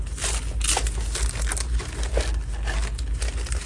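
Paper envelopes and ephemera rustling and crinkling as fingers flip through a tightly packed box of them, in short irregular bursts.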